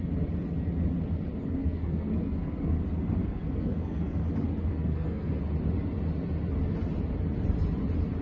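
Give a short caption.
Trolza-5275.06 Optima trolleybus heard from inside while driving: a steady low rumble of the running gear and body, with the electric drive's whine rising and falling as the trolleybus speeds up and slows down.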